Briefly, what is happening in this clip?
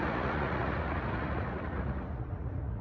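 Dense aerial fireworks barrage heard from a distance, the many bursts blending into one continuous crackling rumble.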